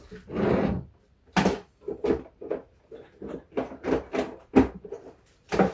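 Irregular clicks, knocks and scrapes of tools and parts being handled off to the side of the engine, a dozen or so short sharp sounds with a few longer rustles between them.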